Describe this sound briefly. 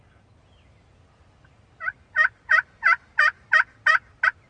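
Wild turkey yelping: a run of about nine loud, evenly spaced yelps.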